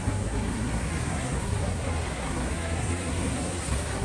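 City traffic passing on a snowy street: a steady rumble of car engines and tyre noise.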